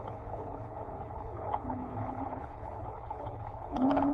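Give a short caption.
Small vehicle riding over rough, potholed pavement.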